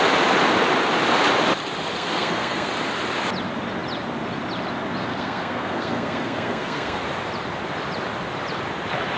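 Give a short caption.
Sea waves breaking and washing on the shore, a steady rushing surf with wind on the microphone.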